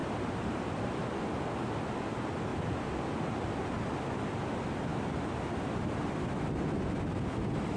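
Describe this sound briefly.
Waterfall and rocky cascades rushing steadily: a constant, dense noise of falling water.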